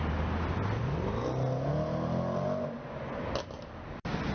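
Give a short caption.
Sports cars accelerating hard past the camera one after another, starting with a Lotus Elise pulling away. Each engine note climbs in pitch through the revs in several rising runs, and the sound breaks off sharply where one clip cuts to the next.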